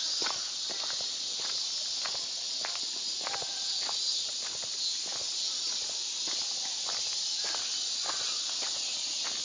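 Footsteps of a person walking at a steady pace on a dirt path strewn with leaf litter, about two steps a second, over a steady high-pitched hiss.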